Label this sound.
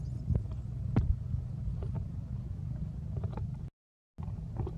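rumble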